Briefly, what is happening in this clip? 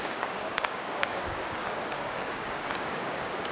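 Steady rush of river water flowing over rocks, easing gradually.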